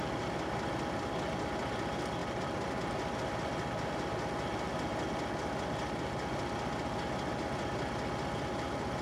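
Steady engine noise that neither rises nor falls, with a constant whine over a fast, even low pulsing.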